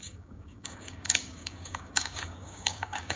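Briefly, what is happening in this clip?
Paper crinkling and crackling as the twisted paper wrapper of a soft caramel is untwisted and peeled open by hand: irregular crisp crackles.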